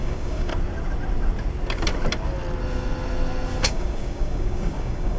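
HP inkjet printer's pump motor running during the head-priming (pumping) cycle. A motor whine drops in pitch and then holds steady, twice, with a few sharp mechanical clicks between. It is the pumping that draws ink through the freshly repaired printhead.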